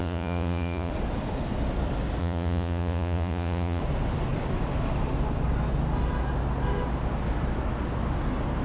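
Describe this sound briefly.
Steady city road traffic from passing cars and buses, with a strong low rumble throughout.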